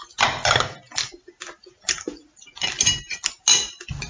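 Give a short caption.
Tableware clattering on a table.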